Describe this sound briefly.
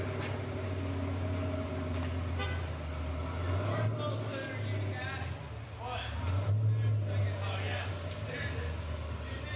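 Hot rod engines running at low speed as cars roll slowly past, their deep rumble rising and falling several times, with people talking over it.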